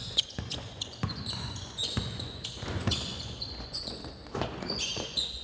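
Basketballs bouncing on a hardwood gym floor in a run of sharp thuds, mixed with many short, high-pitched squeaks of sneakers on the court.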